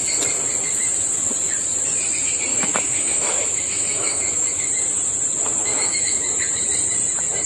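Insects chirring steadily: a continuous high-pitched drone, with a fainter pulsing chirp lower down.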